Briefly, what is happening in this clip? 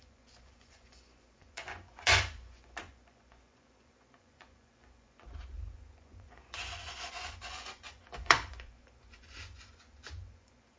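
Cardstock handled and laid on a Stampin' Up! paper trimmer: scattered taps, clicks and knocks of card and plastic.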